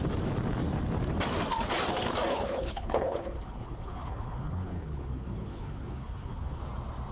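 Road and engine noise picked up by a vehicle-mounted camera, broken about a second in by a crash: a sudden impact followed by scraping and clinking debris and breaking glass for a second or two, then the road and engine noise carries on.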